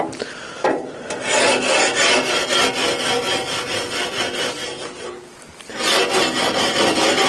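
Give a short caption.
A small hand scraper rasps up and down inside the heat exchanger of a Central Boiler Classic Edge 350 outdoor wood boiler, scraping buildup off its walls. The scraping comes in runs of strokes broken by short pauses.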